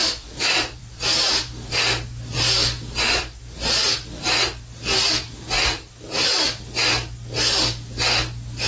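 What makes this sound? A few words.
breathing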